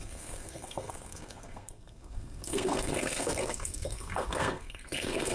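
Kitchen tap running, water splashing into a container, starting a little under two and a half seconds in and breaking off briefly near the end.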